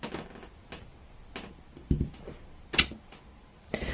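A few faint taps and clicks of a clear acrylic stamp block being pressed onto card on a wooden table and lifted off, the sharpest click about three seconds in.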